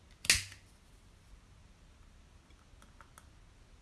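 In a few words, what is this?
lighter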